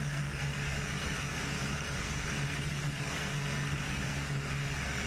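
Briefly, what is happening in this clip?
Wolf Pitts Pro aerobatic biplane's piston engine and propeller running at power, heard from a camera mounted outside the aircraft, with wind rushing over the microphone.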